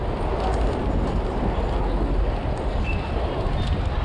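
Wind rushing over a chest-mounted GoPro's microphone while cycling along a city street, a steady low rumble with road and traffic noise mixed in.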